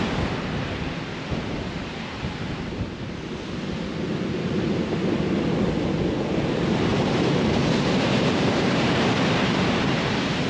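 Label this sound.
ocean waves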